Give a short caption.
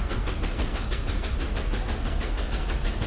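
McCloud River Railroad No. 18, a 1914 Baldwin 2-8-2 steam locomotive, sounding its steam whistle for the grade crossing: three long blasts, each a chord of several notes. After the whistle stops, the locomotive passes close by with a steady rush of steam and running gear.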